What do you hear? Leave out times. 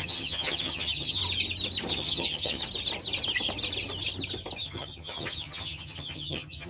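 A flock of five-week-old kampung (Indonesian native) chicks peeping constantly, many short high calls overlapping without a break.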